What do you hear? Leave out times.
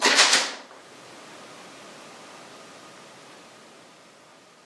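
Small steel motorcycle exhaust clamps, bolts and clip nuts being handled and taken apart on a metal workbench.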